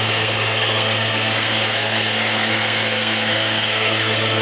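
Festool orbital sander with 120-grit paper on a sponge pad, running steadily against bare teak: a constant motor hum with a hiss of abrasive over it.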